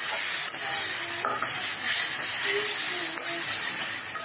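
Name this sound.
frying food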